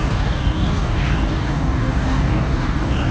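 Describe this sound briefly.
Background ambience.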